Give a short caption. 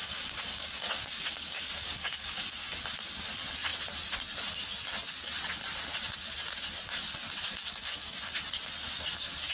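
Steaks sizzling on a flat steel hotplate over a wood fire: a steady high hiss dotted with many small pops and crackles.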